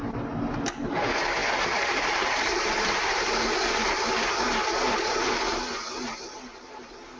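Countertop blender running. A click about half a second in and the motor goes up to a loud, even whir. About five and a half seconds in it drops back to a quieter steady run.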